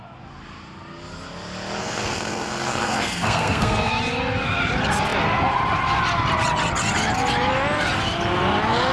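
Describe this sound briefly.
Drift cars sliding with tyres skidding and engines revving at high rpm, the revs rising and falling as the throttle is worked.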